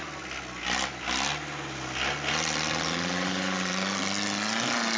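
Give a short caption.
Small tractor's engine revving up and down under load as it labours through deep mud.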